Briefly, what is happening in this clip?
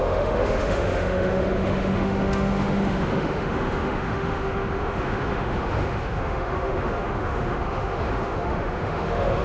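Yamaha XMAX scooter's single-cylinder engine running under way, under heavy wind and road noise.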